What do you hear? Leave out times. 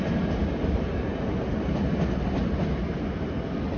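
Electric passenger trains on the tracks.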